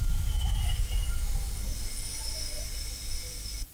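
Hot air rework station blowing onto a freshly fluxed chip to reflow its solder: a steady airflow hiss with a low rumble, which cuts off sharply near the end.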